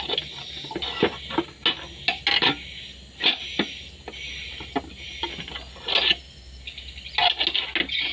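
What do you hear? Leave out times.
Thin steel reinforcing bar clinking and scraping against the steel pins of a bending jig and a hooked hand bending bar as stirrups are bent. There are many irregular sharp metallic clicks and taps, some in quick clusters.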